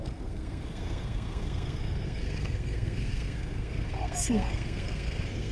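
Steady low rumble of wind buffeting the microphone.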